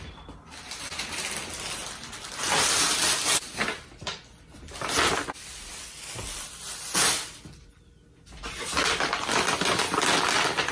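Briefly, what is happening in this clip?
Plastic and paper shopping bags rustling as they are handled and set down, with several sharp bumps in between.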